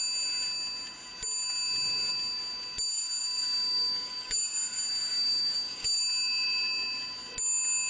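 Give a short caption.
Zaanse weight-driven wall clock ticking, with a few separate clicks from the movement.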